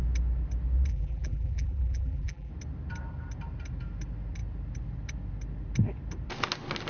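A car's turn-signal indicator ticking steadily, about two clicks a second, over the low rumble of the idling engine heard inside the cabin. The rumble eases about two seconds in.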